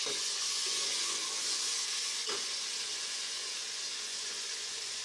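Onion, garlic and tomato masala sizzling in hot ghee in a pressure-cooker pot, a steady frying hiss as it is browned. A steel spoon stirring it clicks against the pot twice, just after the start and about two seconds in.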